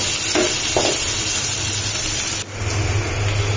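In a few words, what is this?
frying onions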